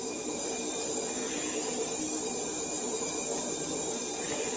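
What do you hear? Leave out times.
Electric cotton-wick making machine running steadily, its motor giving a constant whine over a hum.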